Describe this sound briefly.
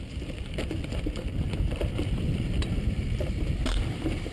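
Off-road bicycle ridden over a bumpy dirt trail: steady rumble and rattling from the tyres and frame, with many small clicks and knocks.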